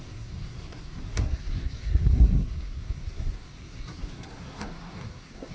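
Wind buffeting the microphone: a low rumble that swells to its loudest about two seconds in, then eases, with a few light clicks.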